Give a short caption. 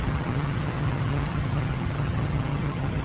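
Steady rumble of road traffic along a city avenue.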